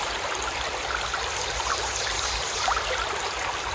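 A shallow river running over rocks: a steady, quiet burble of flowing water.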